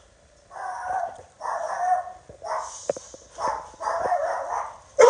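Dog barking in a run of separate barks about once a second, louder near the end, set off by a knock at the door.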